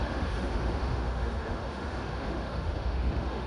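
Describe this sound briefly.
Wind blowing across the microphone: a steady rushing noise with a heavy low rumble.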